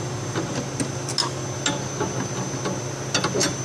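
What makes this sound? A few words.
metal hardware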